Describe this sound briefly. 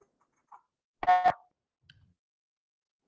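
Speech over a video call.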